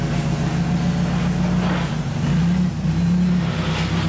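Forklift engine running steadily while carrying a load on raised forks, getting louder twice past the halfway point as it is given more throttle.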